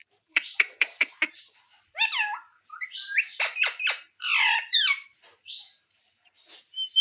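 Indian ringneck parakeet calling: a quick run of sharp clicks about half a second in, then a busy string of squawks, chirps and warbling calls, and a short rising whistle near the end.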